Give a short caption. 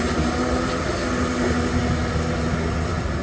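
Caterpillar 320D hydraulic excavator working.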